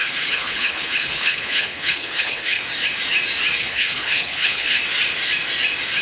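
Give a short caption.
Barn swallow nestlings begging as a parent feeds them: a continuous chorus of rapid, repeated squeaky calls from several chicks. Played back at half speed, so the calls are lower-pitched and drawn out.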